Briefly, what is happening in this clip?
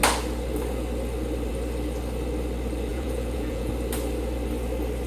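Aquarium air system running: a steady low bubbling and hum from the air pump and airline in a goldfish fry tank, with scattered sharp clicks.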